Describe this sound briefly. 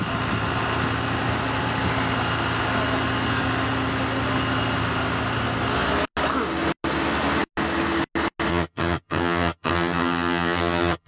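Fire truck engine running steadily.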